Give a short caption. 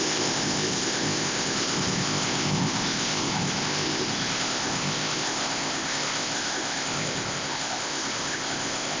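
Steady, loud hiss and hum of running grain-cleaning machinery: an ASM-50 AK aspiration separator and a chain-and-flight scraper conveyor at work on a ZAV grain-cleaning line.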